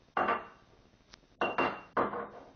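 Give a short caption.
A clear drinking glass clinking against hard kitchen surfaces as it is handled and set down.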